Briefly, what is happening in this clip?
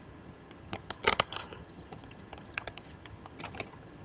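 Clear plastic bag crinkling in irregular bursts as it is gripped and turned by hand, with quiet pauses between.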